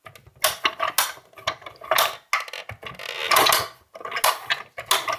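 Hard plastic clicks and knocks from a Littlest Pet Shop playset and figurine being handled, about eight sharp taps spaced unevenly, with a longer rattling clatter a little past the middle.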